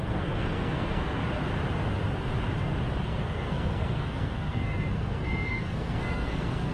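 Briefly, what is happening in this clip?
Steady road noise of riding in dense motorbike traffic: scooter engines and tyres running, with a constant low rumble.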